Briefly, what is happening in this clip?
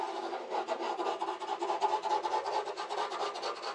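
Plywood being rasped by hand: a steady, fast, scratchy rubbing made of many short strokes.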